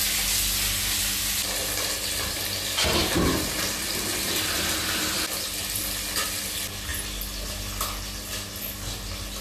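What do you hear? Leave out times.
Pieces of sea bass sizzling steadily as they fry lightly in hot oil in a pan.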